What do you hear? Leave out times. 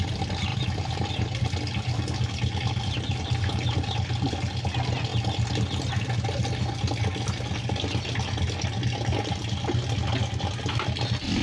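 Guinea pig chewing cucumber: a rapid, continuous wet crunching of fine ticks, over a steady background hum.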